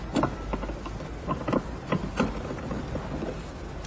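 Phillips screwdriver undoing the radio's hidden silver mounting screws: a handful of short, sharp clicks and taps of metal on screw and plastic trim, the loudest a little past halfway.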